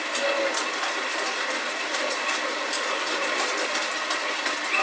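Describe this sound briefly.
A steady mechanical whirring, like a machine running.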